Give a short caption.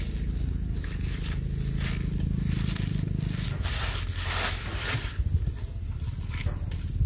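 Crackling and rustling of bunched leafy greens being sorted and tied on a woven plastic sack.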